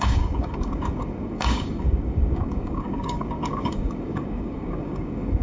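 Two sharp clicks about a second and a half apart, then scattered lighter ticks, as a small metal pick works at the door of a 1/18 scale diecast model car.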